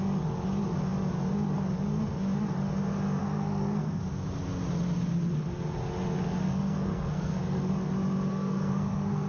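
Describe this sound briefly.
Off-road race buggy's engine heard from on board, running hard at a steady high pitch over wind and road noise.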